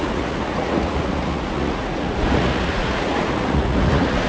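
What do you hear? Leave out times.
Sea surf washing and breaking against granite shore rocks, a steady rushing that swells and ebbs, with wind buffeting the microphone.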